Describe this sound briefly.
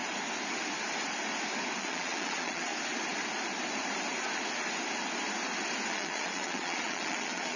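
A waterfall's steady, even rush of falling water, holding the same level throughout.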